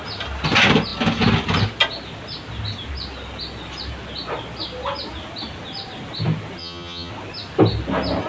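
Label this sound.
bird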